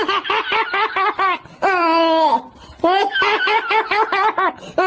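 High-pitched human laughter: runs of quick rhythmic ha-ha bursts alternating with long drawn-out laughs that trail off, laid over the turtle as if it were laughing.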